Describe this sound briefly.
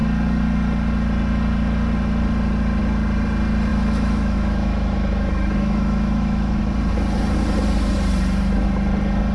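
Polaris Scrambler 1000 ATV's parallel-twin engine running under way, its pitch stepping up and down a few times with the throttle.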